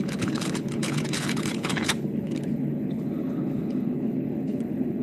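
Close crackling and rustling as the cardboard advent calendar is handled and a chocolate is taken out of its tray, lasting about two seconds. After that only a steady low hum is left.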